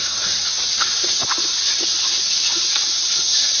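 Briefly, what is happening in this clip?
Close-up eating: chewing and mouth clicks, with wooden chopsticks tapping against a ceramic bowl, over a steady high-pitched hiss.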